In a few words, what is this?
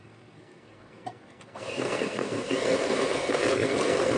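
hand mixer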